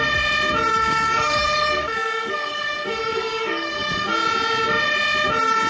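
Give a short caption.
Fire engine's two-tone siren, alternating steadily between a high and a low note as the MAN aerial-ladder fire truck drives past.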